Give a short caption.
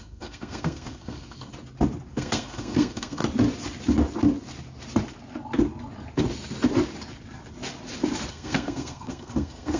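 Bulldog puppy thrashing about with a cardboard box over its head: irregular knocks and scrapes of the box against the floor, newspaper rustling, and the puppy's grunts.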